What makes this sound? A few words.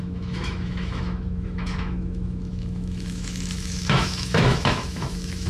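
baking dish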